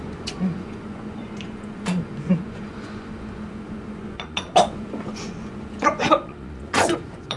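A woman coughing and spluttering on a mouthful of cake, in several bursts over the second half, after a few light clinks of crockery. A steady low hum runs underneath.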